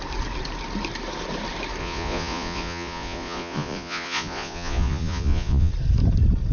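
Sea water lapping against a small fishing boat's hull, then gusty low rumbling from wind buffeting the microphone from about five seconds in, with a sharp knock near the end.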